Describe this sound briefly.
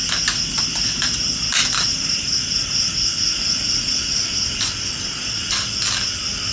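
Crickets chirping steadily in a high, even trill.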